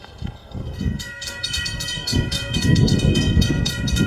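Railway level crossing alarm bell that starts ringing about a second in, with rapid, even strokes and several steady ringing tones: the crossing warning for an approaching train. Gusts of wind rumble on the microphone.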